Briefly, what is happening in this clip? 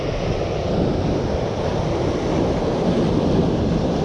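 Surf washing onto the beach, with wind buffeting the microphone.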